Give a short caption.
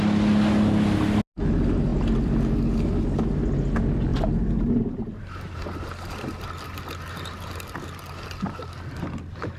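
Sea-Doo Fish Pro jet ski engine running steadily at trolling speed, with wind and water rushing past.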